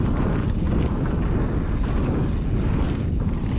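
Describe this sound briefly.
Wind buffeting the microphone of a mountain biker's on-body camera while riding fast down a dirt singletrack, with the tyres rumbling over the trail and the bike clattering and knocking over bumps.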